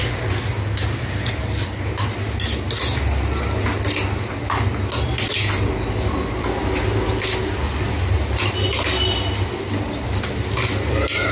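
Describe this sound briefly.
A spoon clinking against a bowl as raita (yogurt with onion, green chilli, salt and coriander) is stirred together.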